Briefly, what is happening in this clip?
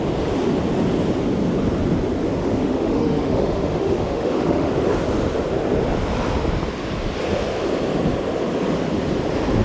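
Ocean surf breaking and washing over a rocky shore ledge, a steady churning rush with wind buffeting the microphone.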